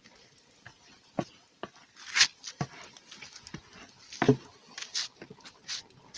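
Pots and pans being set and shifted over a wood-ash fire: scattered light knocks and clicks, a louder knock about four and a half seconds in, and a few short scrapes in the ash.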